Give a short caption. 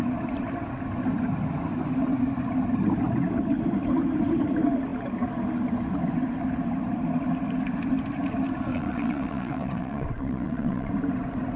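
Bathwater heard through a submerged microphone: a steady, muffled low rumble, the dull hush of ears under water.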